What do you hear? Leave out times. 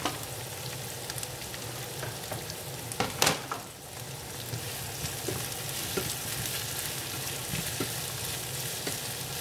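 Chopped red bell pepper, onion and garlic sizzling in oil in a frying pan, stirred with a slotted spoon that clicks and scrapes against the pan.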